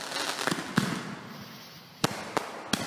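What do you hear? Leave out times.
Aerial fireworks going off one after another.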